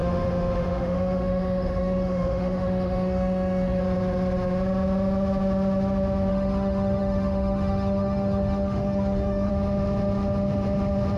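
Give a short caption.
The brushless motors and propellers of an iFlight Chimera 7 FPV quadcopter whine steadily at fast cruise, heard through its onboard GoPro. Their pitch wavers slightly up and down with throttle, over a rush of wind on the microphone.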